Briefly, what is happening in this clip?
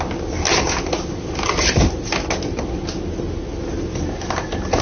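Puppies scrambling and wrestling on newspaper in a plastic crate: soft, scattered crinkling and rustling of the paper and scratching of claws.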